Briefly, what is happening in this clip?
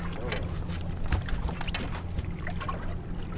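A boat's motor running with a steady low hum, under wind noise on the microphone.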